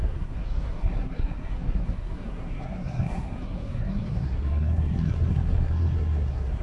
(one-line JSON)
{"title": "18 Elliott Street Auckland Central 1010", "date": "2010-09-29 02:20:00", "description": "street sounds from side walk", "latitude": "-36.85", "longitude": "174.76", "altitude": "1", "timezone": "Pacific/Auckland"}